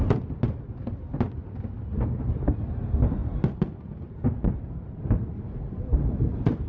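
Aerial firework shells bursting in quick succession: a dozen or more sharp bangs at uneven intervals over a low rumble, the loudest right at the start and again near the end.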